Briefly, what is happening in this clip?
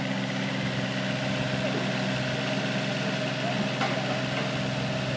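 Diesel engine of a TESCAR CF3 mini piling rig running steadily at a constant pitch, with a brief louder knock just after it starts.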